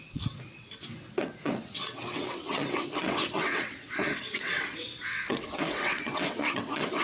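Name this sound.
stirring spoon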